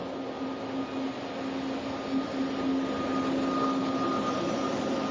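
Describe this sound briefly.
ÖBB class 1116 Taurus electric locomotive moving slowly past on a platform track. It gives a steady low electrical hum with a fainter higher whine over running noise.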